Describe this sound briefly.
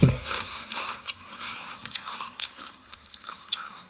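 A person crunching and chewing Doritos tortilla chips: runs of small crisp crunches.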